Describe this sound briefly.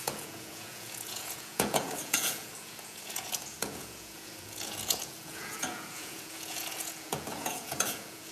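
A metal spoon stirring in a steel cooking pot.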